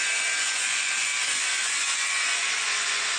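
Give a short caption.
Handheld electric angle grinder running with a cutting disc, grinding away the plastic honeycomb posts inside a car's front radiator grille. The motor whine and the grating of the disc on the plastic go on without a break, the pitch drifting slightly as the disc bites.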